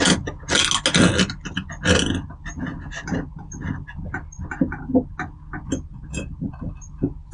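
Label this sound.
workshop sounds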